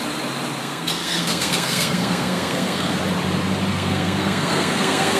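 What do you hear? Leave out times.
Road traffic: a vehicle engine running with a steady low hum under a haze of road noise, growing slightly louder.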